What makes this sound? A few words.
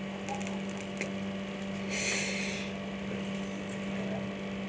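mains hum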